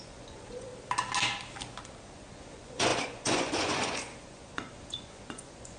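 Handling sounds of coffee-soaked biscuits being dipped and laid in a glass baking dish: a clink against the glass about a second in, then a short scraping rustle around three to four seconds in, with a few faint ticks after.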